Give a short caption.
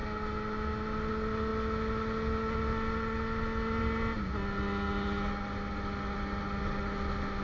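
Motorcycle engine running steadily while riding, with wind rumble on the microphone.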